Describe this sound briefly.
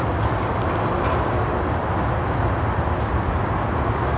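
Freight train tank cars rolling past on the rails, a steady rumble of wheels on track with short high wheel squeaks now and then.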